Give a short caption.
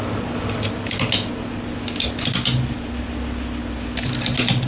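Plastic keycaps and parts of a disassembled IBM Model M keyboard being handled, with scattered light clicks and clatter and a couple of dull knocks.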